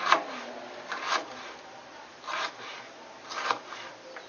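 Chef's knife slicing through an onion onto a plastic cutting board: about five separate cuts, roughly one a second.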